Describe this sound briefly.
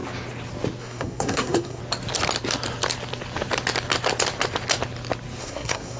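Wooden hand screw clamp being fitted and tightened on a glued joint.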